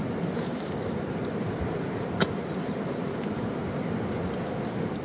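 Wet mud plaster squishing as it is pressed and smeared by hand onto a stone wall, with a single sharp click about two seconds in.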